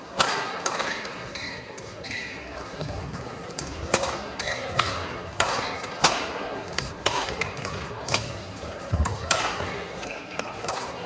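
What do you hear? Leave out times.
Badminton rackets striking a shuttlecock.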